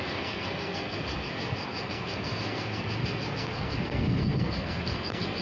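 Cicadas singing in a steady run of rapid, even pulses, about five a second, over a constant hiss. A couple of sharp clicks and a low rumble come in past the middle.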